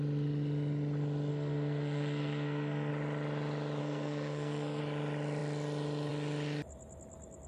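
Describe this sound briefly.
Single-engine light aircraft's piston engine and propeller running steadily as it climbs away low over the runway. After an abrupt cut, distant jet airliner engines grow gradually louder as the aircraft approaches with landing lights on.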